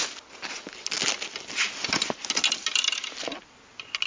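Handling noise from fishing gear: fabric rustling and small clicks and knocks as carp rods are pulled from a padded rod holdall and handled. The rustling is irregular and dies down near the end.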